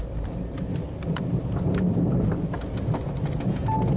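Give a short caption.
Passenger train carriage running along the track, heard from inside the coach.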